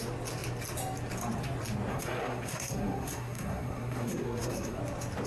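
Poker chips clicking together in quick, irregular clicks as they are handled at the table, over a steady low hum.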